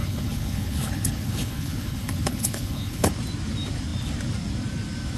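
Scissors snipping through a young pumpkin's stem: a few short, sharp clicks, the two loudest near the middle, over a steady low background rumble.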